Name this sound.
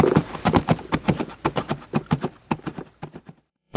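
geese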